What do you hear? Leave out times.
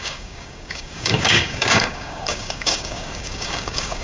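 Paper and card cutouts rustling and tapping as they are moved about a homemade paper toy theatre.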